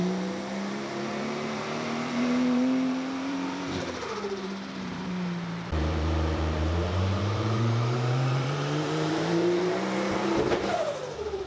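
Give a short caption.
Turbocharged Nissan RB30 straight-six in a 180SX doing four full-throttle dyno pulls in a row.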